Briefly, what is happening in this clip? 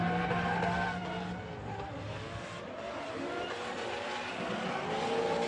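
Two drift cars in a tandem battle: the engines rev up and down on and off the throttle while the tyres screech in a continuous slide.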